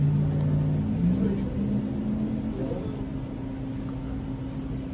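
A person humming or groaning with closed lips in held low notes, stepping up to a higher note about one and a half seconds in and stopping about two and a half seconds in. A steady low hum runs underneath.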